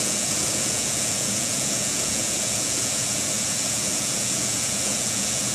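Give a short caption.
Vacuum cleaner running steadily with a strong hiss, drawing air through a Lego vacuum engine that turns over at a very low idle.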